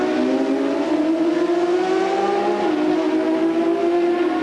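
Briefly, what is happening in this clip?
BMW M1 Procar race cars' straight-six engines at racing speed, several cars at once, the pitch climbing repeatedly through each gear and dropping back at every upshift.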